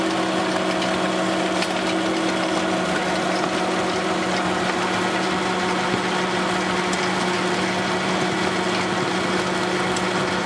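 Tractor engine and a PTO-driven Valentini FR implement running steadily, a constant machine drone with an even hum.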